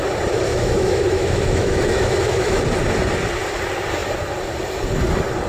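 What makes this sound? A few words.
sea waves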